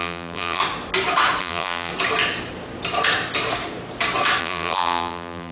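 Samoyed puppy splashing and slapping at the water in a stainless steel bowl: quick, irregular splashes in several bursts, with the metal bowl clinking.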